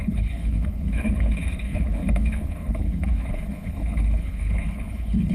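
Uneven low rumble of wind buffeting a camera microphone over open, choppy river water, with a faint wash of waves higher up.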